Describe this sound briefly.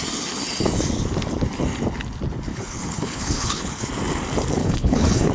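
Wind buffeting the microphone in gusts, over the electric motors of a Traxxas E-Maxx monster truck whining and its tyres running on gravel as it drives.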